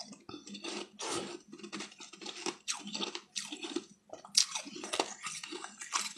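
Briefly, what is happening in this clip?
Close-up eating sounds: a person chewing.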